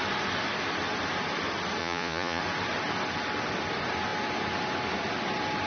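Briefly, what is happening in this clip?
PUR hot-melt glue laminating machine running, a steady rushing noise with a faint high steady whine in it.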